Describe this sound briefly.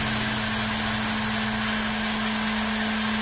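Electric LED-rework hot plate running, a steady hum with an even hiss underneath.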